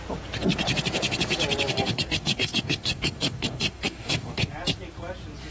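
Spinning prize wheel ticking as its rim pegs pass the pointer: rapid clicks, about ten a second, that slow steadily to a few a second and stop about four and a half seconds in as the wheel comes to rest.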